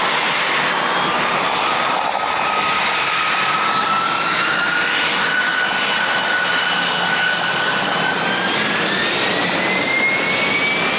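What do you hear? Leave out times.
Jet airliner's engines spooling up.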